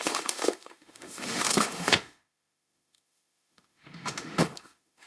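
Rustling and clattering of objects being handled close to the microphone, in two bouts: a longer one at the start and a shorter one about four seconds in.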